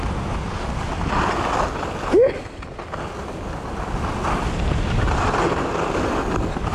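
Skis scraping over groomed snow, the hiss swelling with each turn, over a steady rumble of wind buffeting the action camera's microphone. A short, loud rising cry cuts in about two seconds in.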